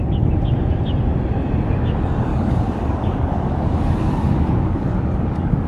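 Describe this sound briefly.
Steady low outdoor rumble of wind on the microphone and distant engine noise.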